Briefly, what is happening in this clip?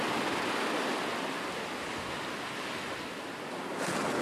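Ocean surf.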